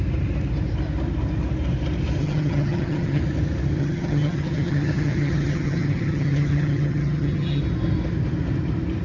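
Diesel locomotive engine running steadily with a deep, even drone as it hauls a passenger train out of the station.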